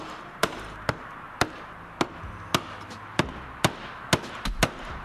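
Sharp taps about twice a second as a screwdriver is struck against the plastic lock ring of a fuel pump module, driving the ring round until it locks onto the fuel tank.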